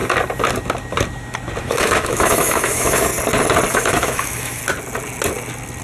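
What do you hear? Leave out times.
Irregular plastic clicking and rattling as a toy articulated bus is handled and rolled over plastic Lego rail track, in clusters of quick clicks for most of the stretch.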